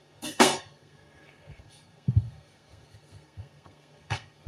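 Rolling pin and wooden rolling board knocking on the counter as paratha dough is rolled out: a sharp clatter about half a second in, then a few dull thumps.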